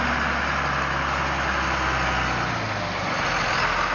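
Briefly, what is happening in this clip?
Cummins ISB 5.9-litre inline-six diesel of a 1999 Ford F800 flatbed truck running as the truck drives. The engine note rises and drops back several times as it pulls away and moves.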